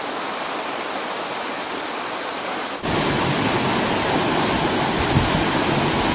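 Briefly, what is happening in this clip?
Shallow stream rushing over rocks: a steady rush of flowing water.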